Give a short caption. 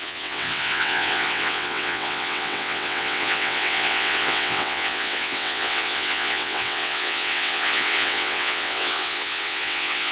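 Raw chicken pieces sizzling in hot oil with deep-browned onions in a large aluminium pot.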